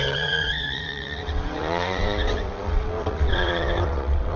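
Two cars, a VW Golf GTI Mk7 and an Audi S5 V8, launching in a drag race. The tyres squeal for the first second or so, then the engines climb in pitch, drop back at each gear change and climb again as they accelerate away.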